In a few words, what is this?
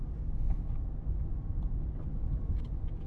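ratchet wrench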